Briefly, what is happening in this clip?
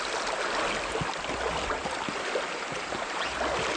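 Steady rush of flowing stream water.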